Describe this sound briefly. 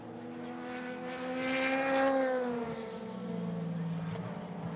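Cadillac V-Series.R prototype's naturally aspirated 5.5-litre V8 race engine running hard, pitch climbing and dropping again and again through gear changes as the cars pass.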